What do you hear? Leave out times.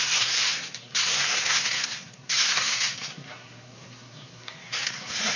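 Aluminum foil crinkling and crackling as a sheet is pressed and tucked over a loaf of bread in a baking pan.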